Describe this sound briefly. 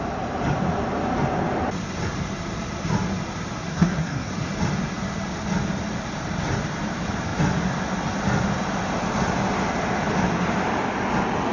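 GWR Hall class 4-6-0 steam locomotive 4953 Pitchford Hall with a steady hiss of escaping steam over a low rumble.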